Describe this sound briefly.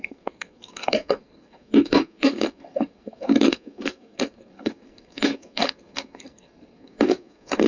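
A person chewing chalk.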